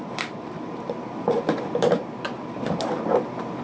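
Scissors cutting open a cardboard package: a string of about nine sharp snips and clicks at uneven intervals, some close together.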